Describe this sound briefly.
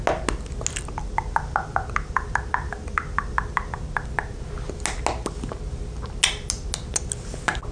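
Close-miked wet, sticky mouth and lip sounds from glossy lips.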